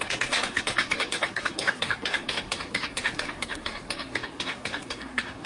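Thin, clear lake ice set ringing by a person landing on it: a rapid run of sharp, high pings, several a second, strongest at first and fading away over the seconds.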